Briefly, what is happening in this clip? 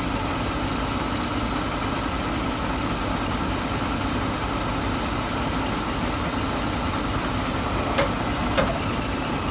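Scania R124 hooklift truck's diesel engine running steadily while the hydraulics work the hook arm.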